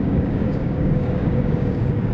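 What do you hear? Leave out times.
City bus heard from inside the cabin while driving: steady engine and road rumble.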